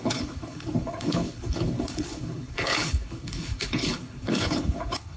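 Kitchenware being handled: dishes and utensils clinking and knocking in an irregular run of sharp strikes, the loudest a little past the middle.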